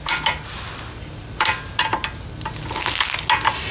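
A few sharp metallic clicks and knocks as drum-type parking brake shoes on a Mercedes-Benz W108 rear hub are shifted by hand against the backing plate: one near the start, one about one and a half seconds in, and a quick cluster around three seconds.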